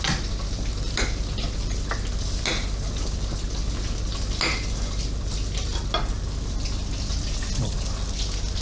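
Hot oil sizzling steadily in an electric deep fryer, while a knife cutting deep-fried battered pineapple clicks sharply against a ceramic plate several times at irregular intervals.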